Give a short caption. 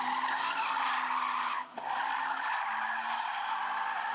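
BMW E36 Compact's 2.0-litre M50B20 VANOS straight-six revving up and down while the rear tyres squeal almost continuously in a drift, with brief breaks in the squeal. The owner says the engine was somewhat down on power from a shorted camshaft sensor.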